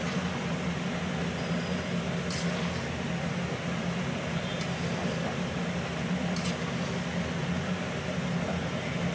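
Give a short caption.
Metal spatula scraping and clinking against a metal pan now and then as stir-fried noodles are tossed.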